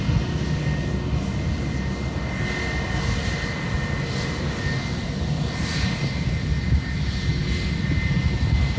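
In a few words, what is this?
jet engine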